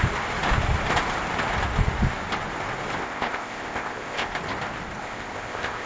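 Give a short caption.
Steady typhoon rain pattering on a corrugated metal roof overhead, with many fine drop ticks.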